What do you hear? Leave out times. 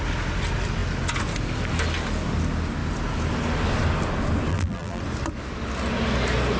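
Steady low hum and market din.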